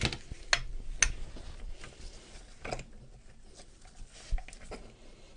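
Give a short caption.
Irregular clicks, knocks and light scrapes of hand-work on the Wacker EHB10/100 demolition hammer's housing as its cover is worked open.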